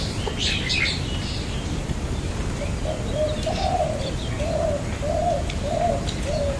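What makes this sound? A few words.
dove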